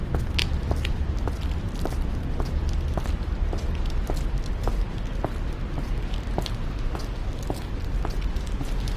Wallstrasse, Mitte, Berlin - walking, tarpaulin
Sonopoetic paths Berlin